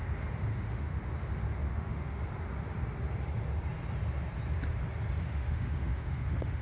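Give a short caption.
Steady low rumble of a Ryanair Boeing 737's jet engines as the airliner moves along the runway, holding an even level without building up.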